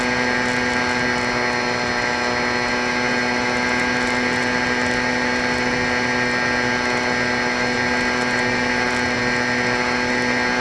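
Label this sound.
RC plane motor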